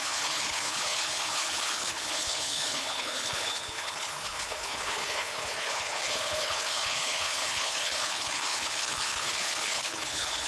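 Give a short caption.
In-car sound of a U.S. Legend car racing, its Yamaha motorcycle engine at high revs over loud wind and road noise.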